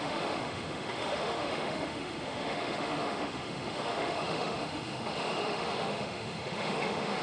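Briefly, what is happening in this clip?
JR Freight container train passing close by at speed.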